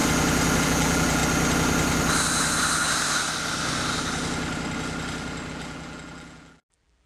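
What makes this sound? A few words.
pump engine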